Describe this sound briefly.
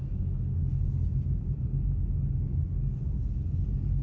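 Steady low rumble of a car driving along a paved road: engine and tyre noise heard from the moving car.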